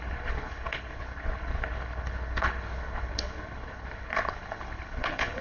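A utility knife slicing through plastic-wrapped bubble wrap on a parcel, with scattered crackles and sharp snaps of plastic, several coming close together near the end.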